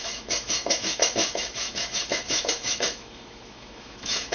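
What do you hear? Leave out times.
Plastic squeeze bottle of Korean bibim noodle sauce being squeezed out over a bowl of noodles, making runs of rapid crackling clicks with short pauses between squeezes.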